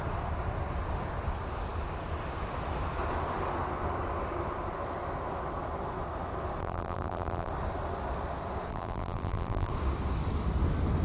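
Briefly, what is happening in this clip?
Boeing 737-800's CFM56 jet engines running as the airliner moves on the runway, a steady loud rush.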